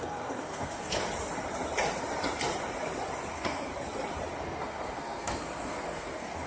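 Steady rush of running floodwater, with a few sharp snaps and rustles as tangled brush and branches are dragged out of it by hand.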